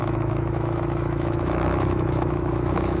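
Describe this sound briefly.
A steady machine drone holding one constant hum over a low rumble, with light clatter and scraping over it.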